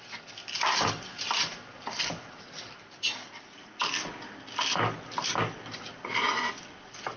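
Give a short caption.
Romaine and red leaf lettuce being torn by hand and cut with a kitchen knife on a wooden chopping board, in a string of separate, irregularly spaced cuts.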